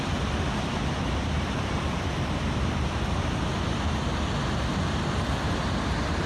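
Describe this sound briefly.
Steady roar of rushing water from the Rhine Falls and the fast, churning river below it.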